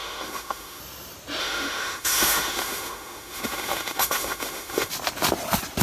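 Camping gear being handled while the tent is pitched: fabric rustling, then a sharp click about halfway through and a quick run of about eight knocks over two seconds, coming faster toward the end.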